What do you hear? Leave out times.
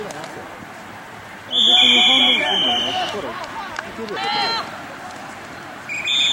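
Two long blasts of a referee's whistle.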